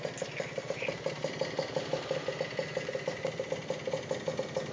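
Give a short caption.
Kawasaki Ninja 150 RR two-stroke engine running at idle through an aftermarket CLD stainless-steel exhaust, a steady rapid popping beat.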